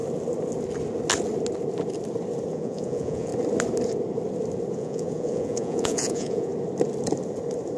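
Longboard wheels rolling over a tarmac path: a steady low rumble, broken by a few sharp clicks and ticks as the wheels pass over grit and small bumps.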